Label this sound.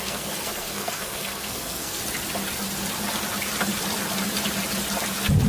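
thunderstorm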